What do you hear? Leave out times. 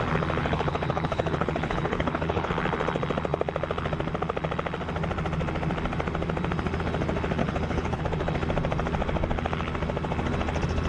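Robinson R66 turbine helicopter flying in, hovering low and setting down, its main rotor beating steadily over the engine's running noise.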